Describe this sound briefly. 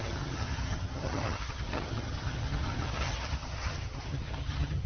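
Wind buffeting the microphone while riding fast downhill, with the hiss and scrape of a snowboard sliding over packed snow, swelling and easing with the turns.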